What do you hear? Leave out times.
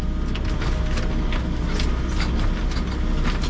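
Volvo excavator heard from inside the cab: the engine and hydraulics run steadily while the hydraulic breaker hammers concrete piles, with frequent irregular sharp knocks and cracks of steel on concrete.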